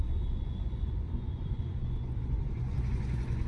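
Steady low rumble of a Tata Nexon driving along an expressway: tyre, wind and engine noise while cruising.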